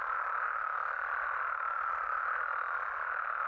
During the night close to a pound in the small community of Lavaderos (Desert of San Luis Potosi, Mexico), some toads and frogs are singing, happy to had some rain during the day.... after a few months very dry.
Recorded by a AB setup with 2 B&K 4006 Microphones
On a Sound Devices 633 recorder
Sound Ref MXF190620T15
GPS 23.592193 -101.114010
Recorded during the project "Desert's Light" by Félix Blume & Pierre Costard in June 2019